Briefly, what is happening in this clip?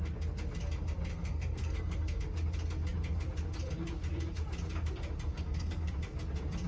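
Electric cogwheel (rack) railway railcar of the Rigi line running along the track, heard from inside the driver's cab. A steady low rumble of the drive and wheels, with rapid, regular clicking throughout.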